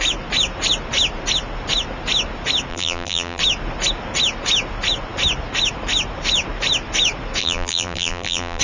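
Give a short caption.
A young, partly feathered pet chick cheeping over and over.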